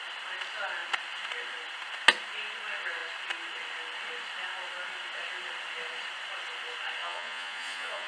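A person's voice speaking faintly, off-microphone, over a steady hiss. There is a sharp knock about two seconds in.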